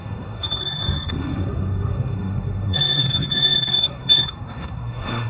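Handheld metal-detecting pinpointer probe beeping as it is pushed through loose soil near a buried coin: a short steady tone about a second in, then a longer broken run of beeps around three seconds in and a brief one soon after, the tone showing the target is right at the probe tip. A low rustle of gloved hands working the dirt runs underneath.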